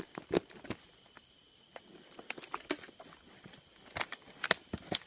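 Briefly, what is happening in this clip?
Footsteps through brush and grass.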